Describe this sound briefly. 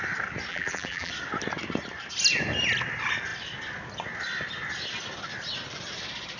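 Budgerigars chattering in a continuous twittering warble of quick chirps.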